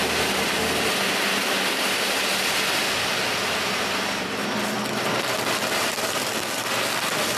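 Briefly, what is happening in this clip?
Black Cat 7-inch fireworks fountains burning.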